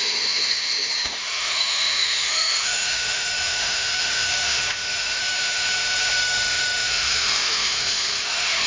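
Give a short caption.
Cordless drill boring a hole through a painted square metal tube.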